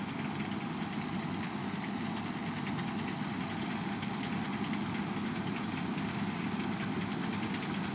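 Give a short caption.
John Deere C670i combine harvester running steadily under load as it cuts wheat: a continuous engine and threshing drone. It grows gradually louder as the machine comes closer.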